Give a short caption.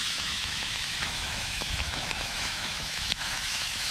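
Pieces of venison frying in a hot pan over a campfire.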